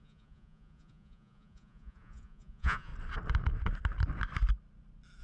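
Loud scraping and knocking on the camera for about two seconds, starting about two and a half seconds in, over the faint steady hum of the boat's motor. A high steady whine starts again near the end.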